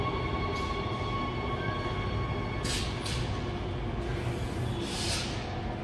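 Transperth B-series electric train at an underground platform: a steady rumble and motor whine, with a few short hisses and one longer hiss lasting about a second past the middle. The sound cuts off abruptly near the end and gives way to duller platform ambience.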